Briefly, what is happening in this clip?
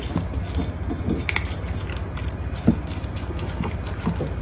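Cats eating dry food.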